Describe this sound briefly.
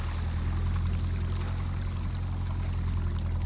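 Bass boat outboard motor running slowly at low throttle, a steady low hum.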